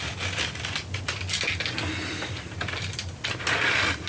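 Plastic shrink-wrap on a vinyl LP sleeve being slit with a utility knife and pulled open: faint crinkling and tearing with scattered small crackles.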